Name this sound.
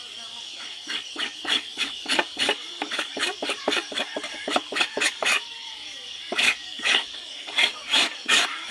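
knife scraping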